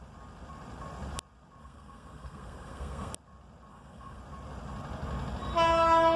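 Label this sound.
train horn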